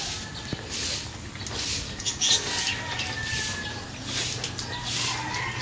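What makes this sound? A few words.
clothing rustle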